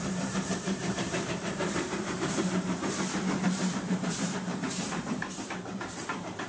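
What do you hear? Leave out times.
NG G16 Beyer-Garratt articulated steam locomotive close by, hissing steam from around its cylinders over a low steady tone.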